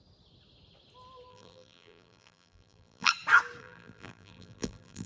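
Small fluffy dog barking twice in quick succession, about three seconds in.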